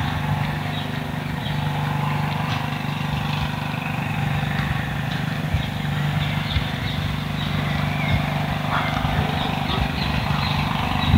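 Steady low hum of distant road traffic, with a single low thump near the end.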